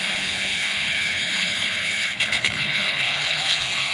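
Several wreck-race cars driving flat out across a dirt track, their engines revving together, with pitches rising and falling and overlapping, over a steady low engine hum.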